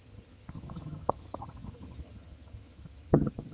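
Scattered low knocks and rustles, the loudest knock about three seconds in.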